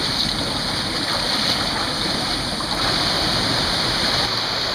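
Steady rushing of river water flowing through a rocky canyon.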